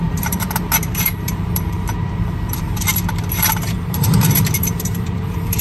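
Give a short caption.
Heavy diesel engine idling steadily.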